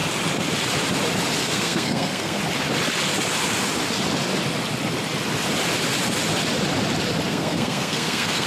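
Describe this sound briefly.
Wind on the microphone over the wash of small surf.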